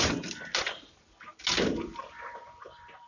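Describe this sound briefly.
Quail pecking at a locust on a wooden floor.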